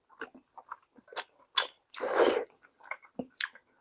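Close-up eating sounds of someone taking a mouthful of thick perilla-seed sujebi soup: wet mouth smacks and chewing clicks, with one longer noisy slurp about two seconds in.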